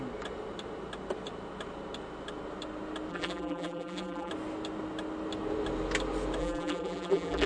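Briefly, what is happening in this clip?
A car's engine and road noise heard from inside the cabin. It is quieter while the car slows through a junction.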